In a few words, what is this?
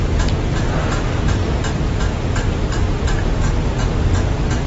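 ticking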